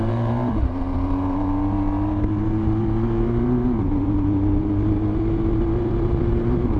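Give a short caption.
BMW R1250 GS Adventure's boxer-twin engine accelerating hard.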